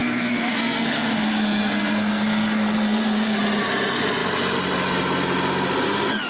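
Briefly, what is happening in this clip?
Diesel engine of a 1988 Kenworth W900 pulling a sled under full load.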